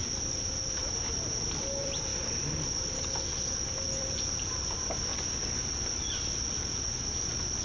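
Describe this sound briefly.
Insects such as crickets shrilling in a steady, unbroken high-pitched chorus, with scattered faint ticks.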